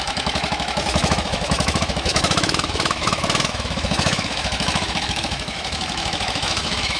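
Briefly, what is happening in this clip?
Trial motorcycle engine running at low speed over rough ground, its note rising and falling in short surges with the throttle.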